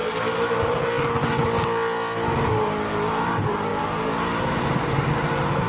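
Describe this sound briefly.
LS V8 engine of a Holden Commodore ute held at high revs through a burnout, its pitch rising and falling as the throttle is worked, with the rear tyres spinning and squealing on the bitumen.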